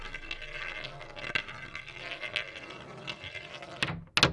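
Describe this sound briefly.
Roulette ball whirring around a spinning wheel.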